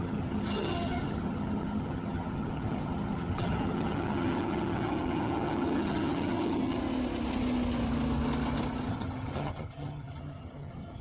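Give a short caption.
Front-loader garbage truck with a Curotto-Can automated arm working a cart.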